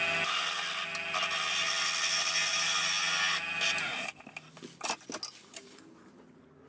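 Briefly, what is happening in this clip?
Wood lathe turning an oak baluster while a turning chisel cuts it.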